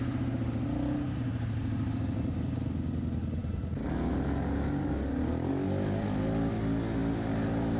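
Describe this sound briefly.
Can-Am Outlander 400 XT ATV's single-cylinder engine running under throttle.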